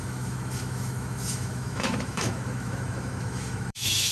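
Two light knocks on an aluminium pressure cooker's lid over a low steady hum. Near the end comes a loud steady hiss of steam venting from the cooker's weight valve as it cooks under pressure.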